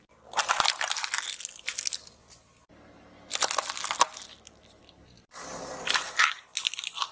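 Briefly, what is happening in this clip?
A car tyre rolling slowly over small objects on asphalt and crushing them, plastic drinking straws among them.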